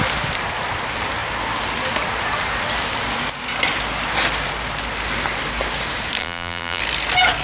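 Mountain bikes riding past on a muddy, leaf-covered dirt trail: a steady rush of tyres on the ground with sharp clicks and knocks from the bikes about three and a half seconds in. Near the end come a few short high-pitched tones.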